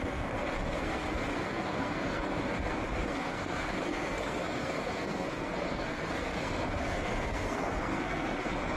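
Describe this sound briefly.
Creek water rushing steadily over a shallow rocky riffle.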